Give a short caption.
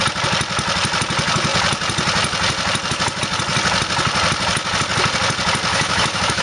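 1930s J.A.P 500cc single-cylinder dry-sump industrial engine running steadily, its exhaust beats coming fast and even.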